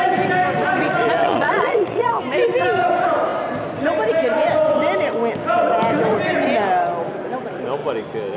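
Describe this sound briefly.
Basketball bouncing on a hardwood gym floor as it is dribbled, under a constant clamour of voices echoing around the large hall.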